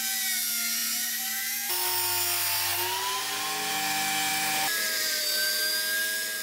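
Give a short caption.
Handheld rotary tool spinning a thin abrasive cut-off wheel, grinding through a small screw held in pliers.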